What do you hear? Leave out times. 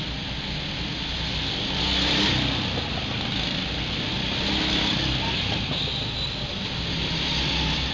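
Go-kart engines running as several karts race past on the track.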